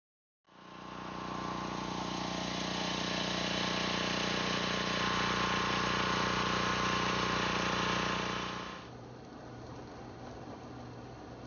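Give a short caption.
Insulation blowing machine blowing loose-fill insulation out of its hose: a steady rushing hiss over the blower's hum.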